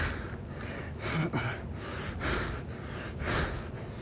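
A man breathing hard through a set of bicycle crunches, with short, breathy exhales about once a second, four in a row, the rhythm of the effort of each rep.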